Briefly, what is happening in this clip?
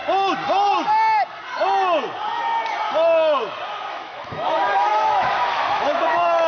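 Basketball shoes squeaking on a hardwood gym floor: many short squeals that rise and fall in pitch, in clusters, with the ball bouncing and voices from the gym around them.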